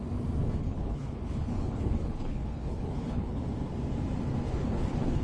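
Steady road and wind noise of a car travelling at highway speed, heard from inside the car, with most of its weight in the low range.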